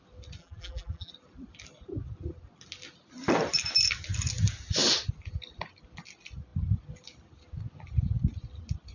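A cat's collar jingling in a brief cluster of bright, metallic chinks about three and a half seconds in, as the cats move against each other. Soft low rustling and bumps of the cats shifting on bedding come and go around it.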